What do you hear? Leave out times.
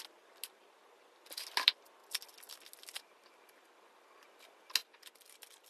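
Soft paper rustles as pages of a large paperback textbook are turned.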